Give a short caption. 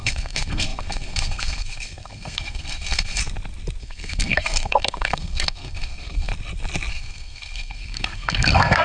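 Underwater sound as picked up by a camera.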